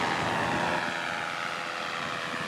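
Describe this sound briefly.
Paramotor (powered paraglider) engine and propeller droning as it flies low overhead.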